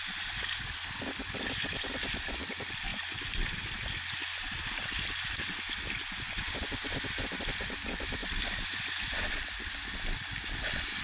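Sea water washing and swirling around shoreline rocks: a steady rushing hiss that does not let up.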